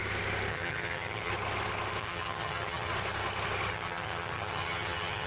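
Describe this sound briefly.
Tractor's diesel engine running steadily with a deep, even hum, heard from the driver's seat as it moves through the field.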